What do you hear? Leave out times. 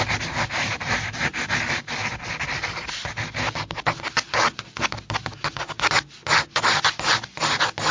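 A pen drawing on paper.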